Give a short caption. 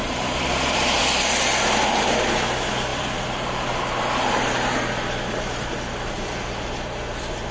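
Steady road and engine noise inside a car cruising on a highway: a low drone with tyre hiss.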